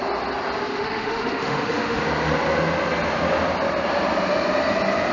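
Munich U-Bahn train pulling out of the station, its traction motor whine rising steadily in pitch as it accelerates, getting louder over the rumble of the cars.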